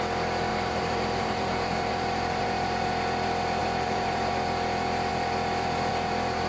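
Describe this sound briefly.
An 800 W CNC router spindle runs a 0.093-inch four-flute end mill at 20,000 rpm, facing off a round 6061 aluminium bar. The cut gives a steady whine that does not change.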